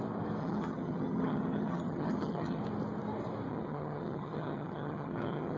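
Steady outdoor background noise with a low hum that fades out about three seconds in.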